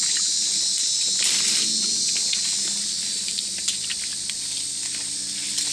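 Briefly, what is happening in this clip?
Steady high-pitched chorus of insects.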